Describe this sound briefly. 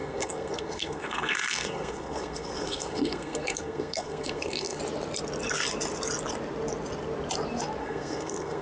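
Close-miked chewing and mouth sounds of a man eating fried puri and khichuri by hand, with scattered crisp clicks and crunches. A faint steady hum runs underneath.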